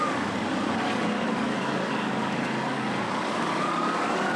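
Small engine of a three-wheeled mototaxi running as it turns and drives up the street. Its note rises briefly near the start and climbs again toward the end as it speeds up.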